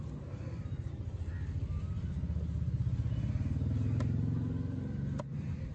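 An engine running with a pulsing low rumble that swells to its loudest about four seconds in and drops off sharply a little after five seconds, with two sharp knocks of a cleaver striking a wooden chopping block.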